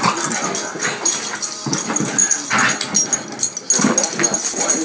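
Two dogs play-fighting, making irregular dog noises mixed with scuffling and clicks, with one sharp louder sound about two and a half seconds in.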